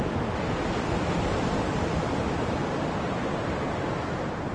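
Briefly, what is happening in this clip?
Waves breaking and washing up a flat sandy beach in a steady rush of surf.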